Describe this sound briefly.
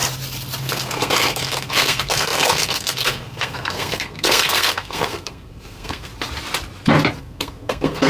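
Crinkling and rustling of wrapping being handled.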